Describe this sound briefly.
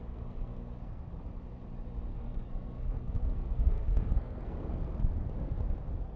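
Yamaha Tracer 9 GT's three-cylinder engine running at road speed.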